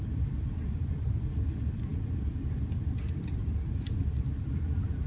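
Steady low background rumble with a few faint, light clicks and ticks as a plastic glue bottle's nozzle is squeezed and worked against a small wooden model.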